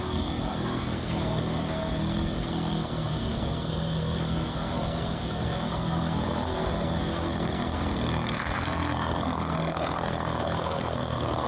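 Small petrol engine of a mini speedboat running steadily with a droning buzz. About eight and a half seconds in it gets a little louder and a rushing, splashy noise joins it.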